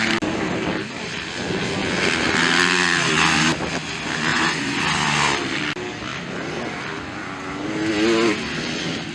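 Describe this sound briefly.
250cc motocross bikes racing on a dirt track, their engines repeatedly revving up and dropping back as they pass.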